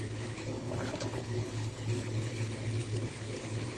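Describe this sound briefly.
A steady low hum, like a running fan or appliance motor, under faint room noise.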